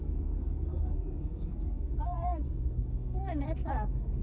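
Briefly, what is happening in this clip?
Steady low rumble of a car's engine and tyres heard from inside the cabin while driving.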